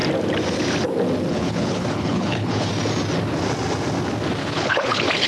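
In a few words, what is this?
splashing water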